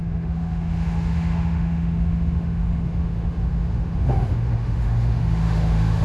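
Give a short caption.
Cabin noise of a Nissan 350Z's 3.5-litre V6 cruising at about 46 mph: a steady engine drone under heavy low road and tyre rumble on a wet, snowy highway.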